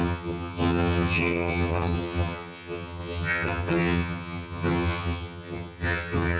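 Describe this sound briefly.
Sparring: boxing gloves smacking and feet thumping and shuffling on a hardwood floor.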